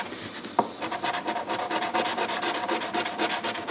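A coin scratching the coating off a lottery scratch-off ticket: a fast, faint run of short rasping strokes, with one sharper click just under a second in.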